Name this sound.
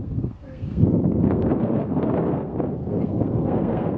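wind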